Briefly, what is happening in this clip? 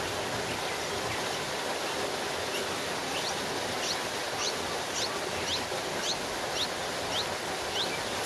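Bulbul nestlings begging as an adult feeds them at the nest.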